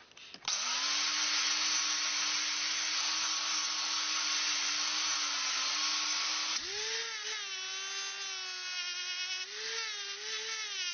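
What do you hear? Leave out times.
Angle grinder with a sanding disc sanding a cast aluminium handle.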